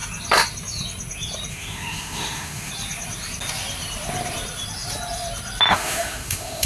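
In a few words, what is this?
grinding stone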